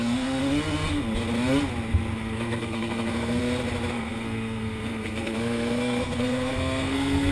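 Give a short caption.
Dirt bike engine heard from the bike the rider sits on, its pitch rising and falling with the throttle and gear changes.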